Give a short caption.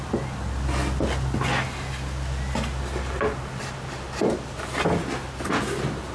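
Light wooden knocks and scrapes as a thin wooden strip is handled and laid along the rim of a wooden beehive box: about ten irregular taps, over a faint low hum.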